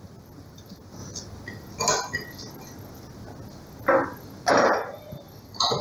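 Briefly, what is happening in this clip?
Tableware handled on a wooden table: a few light clinks and knocks.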